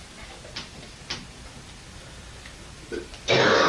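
Chalk on a blackboard: two light taps about a second in, then near the end a loud, rough burst of noise about half a second long, broken once.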